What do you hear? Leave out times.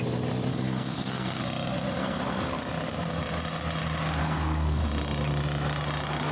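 Road traffic passing close by: motorcycles and cars going by one after another, their engine notes rising and falling as each passes.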